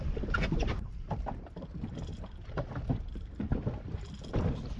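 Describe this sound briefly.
Wind buffeting the microphone and small waves slapping against the hull of an inflatable boat adrift at sea, with a low rumble throughout; low voices are heard now and then.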